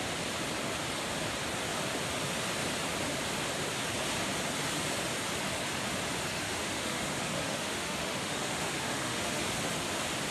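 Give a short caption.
Whitewater river rapids rushing steadily, an unbroken wash of churning water.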